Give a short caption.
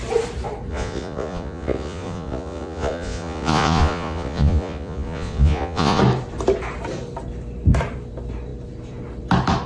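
A silicone spatula scraping and knocking against the inside of a plastic Ninja blender jar while a thick blended mixture is scraped out, giving irregular soft taps and scrapes with a few louder knocks.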